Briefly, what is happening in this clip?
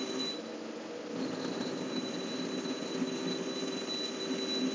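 Metal lathe running at about 300 RPM while a high-speed steel plunge-cut tool takes a cut in a steel clutch hub: steady machining noise with a constant high whine over a low hum.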